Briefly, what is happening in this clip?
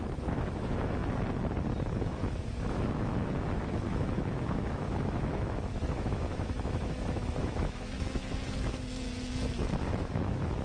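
Camera drone's electric motors and propellers humming steadily, the pitch drifting slightly as it flies, under heavy wind noise on the microphone.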